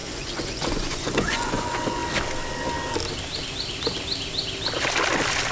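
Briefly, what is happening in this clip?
Water lapping and trickling against a bass boat's hull on a calm lake, with two short rushing splashes. Before each splash comes a quick run of high chirps.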